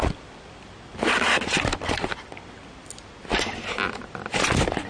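Camera handling noise: rustling and scraping in about four bursts, with a few sharp knocks, as the camera is moved about.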